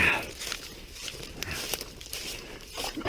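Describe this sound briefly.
Footsteps through dry leaf litter, the leaves crackling and rustling underfoot as someone walks.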